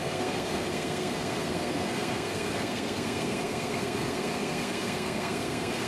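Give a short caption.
Steady, loud machine noise with a few constant whining tones held throughout, from engines or rotors running at a fixed speed.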